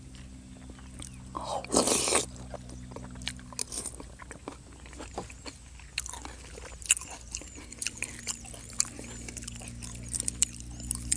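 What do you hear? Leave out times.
Close-up chewing and crunching of rice noodles in green curry and raw fresh herbs and vegetables, with many short wet mouth clicks.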